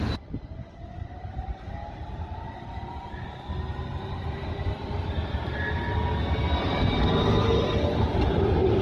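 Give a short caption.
Electric tram passing close by: a rumble of wheels on rails with the traction motors' whine gliding in pitch.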